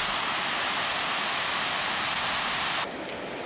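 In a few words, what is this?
water waves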